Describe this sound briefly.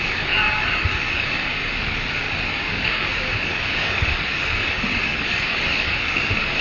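Indoor pool hall ambience: a steady wash of water noise from swimmers splashing and churning the water, with a few faint knocks.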